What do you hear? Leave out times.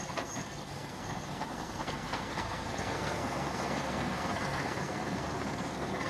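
Tractor with a front-mounted wheat reaper running while cutting wheat.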